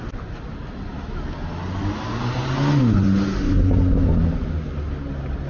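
A car drives past on the street, its engine and tyre noise swelling to a peak about two and a half seconds in, the engine's pitch dropping as it goes by, over steady city traffic.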